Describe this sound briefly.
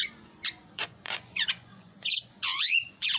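Javan myna singing.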